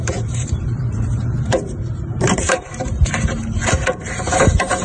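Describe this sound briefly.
Hard plastic clicks and knocks as a PVC pipe is seated in a pool heat pump's water-out fitting and its plastic union nut is turned on by hand.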